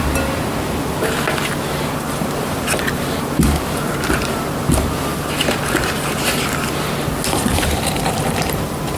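Soft, scattered taps and knocks of fresh strawberries being picked up by hand and set into a glass bowl, with one louder thump a little over three seconds in.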